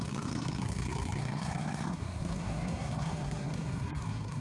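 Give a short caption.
Coot ATV engine running under load as the machine drives over dirt. Its speed falls and climbs back several times with the throttle.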